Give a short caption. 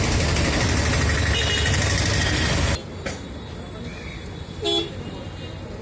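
Street traffic noise with vehicle horns.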